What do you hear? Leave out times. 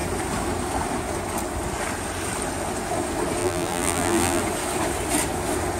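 Steady wash of the sea and wind, with a couple of faint clicks.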